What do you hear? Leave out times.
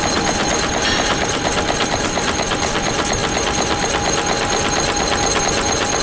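Manek N-2 wire nail making machine running steadily: a fast, even mechanical clatter of its heading and cutting strokes, with a steady hum underneath.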